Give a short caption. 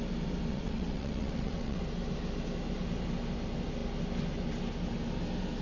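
Stationary Kotoden 1200-series electric train's onboard equipment humming steadily.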